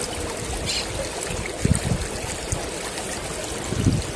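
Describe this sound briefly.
Shallow mountain river rippling and gurgling over rocks, a steady rush of running water.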